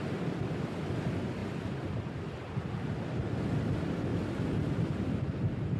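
Ocean surf and wind making a steady, loud rush of noise, rising and falling a little, with no distinct breaks or single wave crashes.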